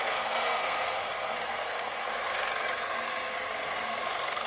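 Small 1-inch belt sander running steadily, its abrasive belt grinding the bevel into a steel knife blank cut from a saw blade: an even hiss over the motor's steady hum.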